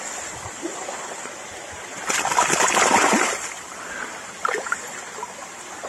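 Irish setter wading through shallow water, splashing in a burst of about a second near the middle, then a few smaller splashes.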